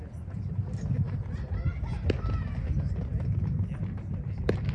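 Softball fielding drill: two sharp smacks of softballs being fielded and caught, about two and a half seconds apart, over a steady low rumble and faint voices of players.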